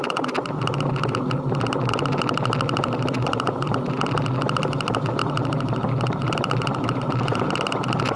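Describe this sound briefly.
Motor vehicle engine running steadily with road and wind noise, at an even level with no sudden events.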